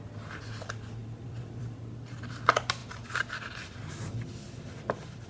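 Paper pages of a colouring book being handled and turned: soft rustling with a few sharp clicks around the middle and one more near the end.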